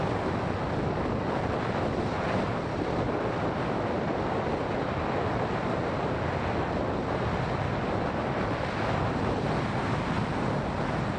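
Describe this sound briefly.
Steady rushing wind noise on the microphone of a camera riding on a model glider in flight, with no motor tone.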